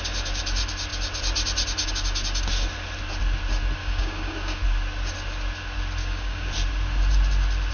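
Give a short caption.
Alcohol marker nib scratching across cardstock in quick short strokes, colouring and blending a small stamped image.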